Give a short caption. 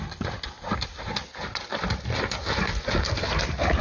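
A horse's hoofbeats on sand arena footing at a canter, a quick uneven run of dull thuds that grows louder as the horse comes close.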